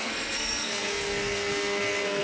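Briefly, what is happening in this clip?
Steady running noise of waste-paper baling machinery, a hydraulic cardboard baler line, an even rush with a constant low hum under it.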